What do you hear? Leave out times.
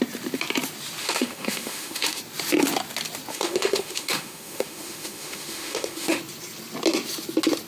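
Chocolate Lab / Weimaraner mix licking out a large plastic peanut butter jar with his tongue inside it: irregular wet smacks and slurps, with knocks and crinkles of the plastic jar.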